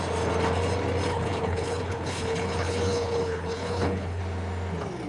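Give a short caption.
Bobcat T450 compact track loader's 61 hp 2.4-litre four-cylinder turbo diesel running up on throttle as the rubber-tracked machine drives and turns on gravel, with a steady high whine over the engine drone.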